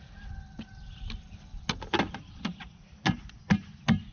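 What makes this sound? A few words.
bucket lid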